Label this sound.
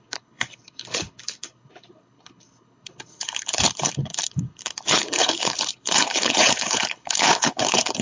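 foil wrapper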